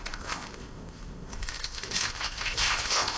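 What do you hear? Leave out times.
Foil trading-card pack wrappers crinkling and tearing as Topps Chrome football packs are ripped open, in repeated short bursts.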